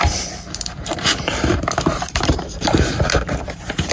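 Plastic casing of an Eco-Sol Max ink cartridge being pressed shut by hand: several sharp clicks, roughly one a second, as the lid's tabs snap back into place, with light scraping and handling of the plastic.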